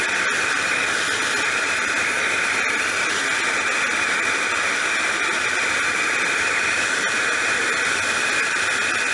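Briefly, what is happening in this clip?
Handheld MAP gas torch burning with a steady hiss while its flame heats a 304 stainless steel rod for bending.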